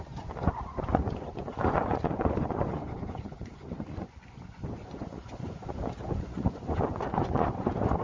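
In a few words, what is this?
wind noise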